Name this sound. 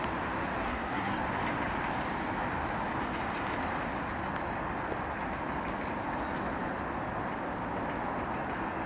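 bird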